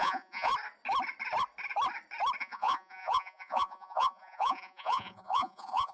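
White-breasted waterhen calling: a steady run of short, repeated notes, about two a second.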